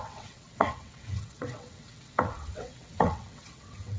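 A wooden spatula scrapes and knocks against a non-stick frying pan as chopped spring onions are stirred. There are five sharp strokes a little under a second apart, with lighter scrapes between them.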